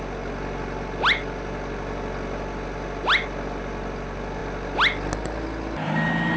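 Steady engine-like rumble of an RC toy excavator, with four short rising whistles spaced about one and a half to two seconds apart; about five and a half seconds in it shifts to a lower, humming motor drone.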